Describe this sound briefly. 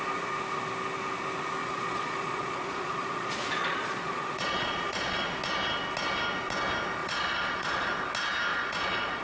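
Blacksmith's hammer striking hot steel held in tongs on an anvil.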